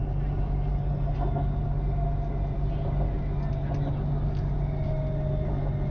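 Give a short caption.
Bangkok BTS Skytrain car running along its elevated track, heard from inside the car: a steady rumble and hum.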